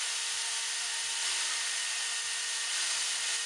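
Corded electric drill running steadily at full speed, a 4 mm bit drilling out the centre of a snapped steel bolt in a car's body, with a steady motor whine. It cuts off near the end.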